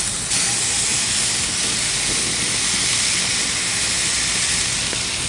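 Slightly frozen ground-beef burger patties sizzling on a hot flat-top griddle: a steady hiss that gets louder under half a second in and then holds.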